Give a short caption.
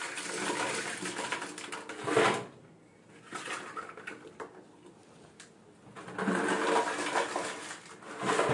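Dishwasher salt being poured from a bottle through a plastic funnel into an IFB dishwasher's salt reservoir: irregular stretches of pouring and handling noise with short pauses between.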